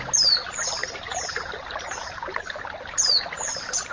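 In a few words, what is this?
white-eye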